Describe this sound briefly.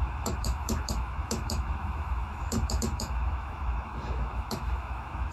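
Computer mouse clicking quietly, sharp single clicks and quick runs of three or four, over a low steady hum.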